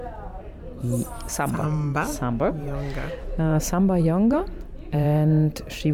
Lusaka National Museum, Lusaka, Zambia - Womens contribution to Zambian history and culture...
we are in the Lusaka National Museum... on invitation of Mulenga Kapwepwe, i had just been able to join a discussion of a resourceful group of women, among them artists, bloggers, writers, an architect, a lawyer…; they belong to a Cooperative of ten women who are the makers and movers of what is and will be the Museum of Women’s History in Zambia. After the meeting, I managed to keep Mulenga and Samba Yonga, the co-founders of the Women’s History Museum for just about long enough to tell us how this idea and organisation was born, what’s their mission and plans and how they will go about realizing their ambitious plans of inserting women’s achievements into to the gaping mainstream of history… (amazing work has been done since; please see their website for more)
Lusaka Province, Zambia, 18 June 2018